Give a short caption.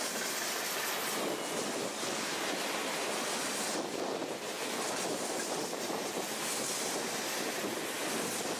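Empty centerbeam flatcars of a freight train rolling past at speed: steel wheels clicking over the rail joints in a steady, loud rattle.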